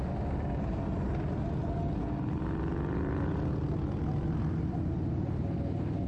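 Motorcycle engine running steadily at highway speed in a pack of motorcycles. A tone that rises slightly in pitch comes in about three seconds in.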